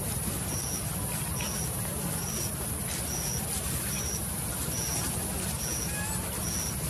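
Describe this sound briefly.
Outdoor ambience: a steady high buzz.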